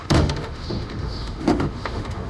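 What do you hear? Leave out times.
Walk-behind mower engine running as a steady low hum.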